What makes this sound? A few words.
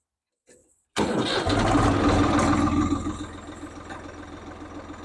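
tractor engine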